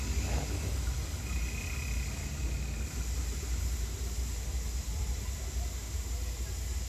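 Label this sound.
freight train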